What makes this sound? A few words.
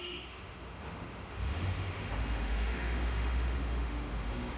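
bus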